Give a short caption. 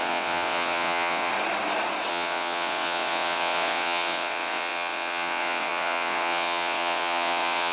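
Twin-engine turboprop plane at takeoff power, a loud, steady engine roar and whine.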